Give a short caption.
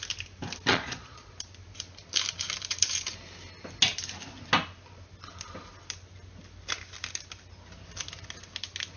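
Trading cards being handled and laid down on a table.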